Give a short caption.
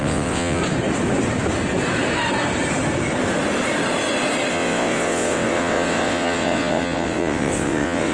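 Double-stack intermodal freight train rolling past close by: a steady rumble and rattle of the well cars on the rails.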